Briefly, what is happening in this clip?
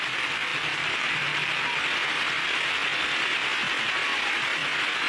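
Concert audience applauding steadily, a dense, even clapping.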